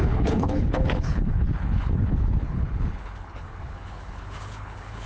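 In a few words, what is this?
wind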